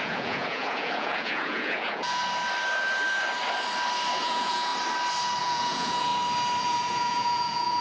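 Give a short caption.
A T-33 jet trainer flying past with a rushing jet roar.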